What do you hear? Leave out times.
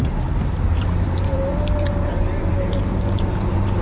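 A car engine running nearby.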